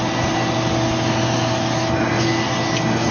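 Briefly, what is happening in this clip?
Vacuum cleaner running steadily through its hose and crevice-tool wand: a constant rushing drone with a steady whine.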